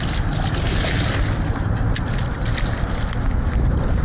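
Wind buffeting the microphone, with water splashing beside a kayak and a few sharp clicks about two and three seconds in.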